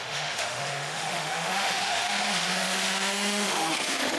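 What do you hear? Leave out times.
Rally car on a dirt forest stage: its engine climbs steadily through the revs as it approaches.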